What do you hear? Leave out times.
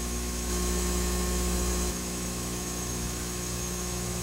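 Steady electrical mains hum with its overtones over faint hiss.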